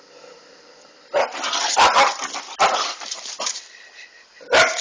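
Dog barking: a quick run of loud barks starting a little under one and a half seconds in, then one more bark near the end.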